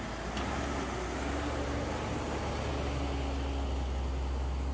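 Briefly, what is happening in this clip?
Hino 500 bulk cement tanker truck's diesel engine pulling uphill close by with a steady deep drone.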